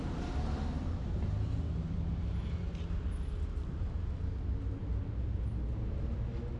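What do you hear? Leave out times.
City street traffic: a steady low rumble of passing cars.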